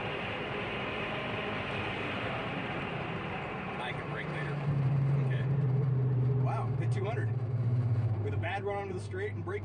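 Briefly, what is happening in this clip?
Turbocharged 2002 Hyundai Tiburon 2.0-litre four-cylinder engine, heard from inside the cabin under track driving. Its pitch jumps and drops several times with throttle and gear changes.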